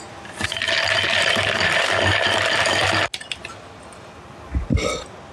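A steel spoon stirring buttermilk in a plastic jug: liquid swishing with the spoon rattling against the jug, steady for a few seconds and then stopping abruptly. Shortly after comes a brief slurp as a spoonful is tasted.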